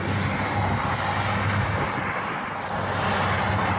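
Case IH Quadtrac tracked tractor working across the field some way off, pulling a cultivator: a steady low engine drone.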